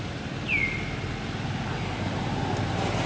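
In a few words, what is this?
engine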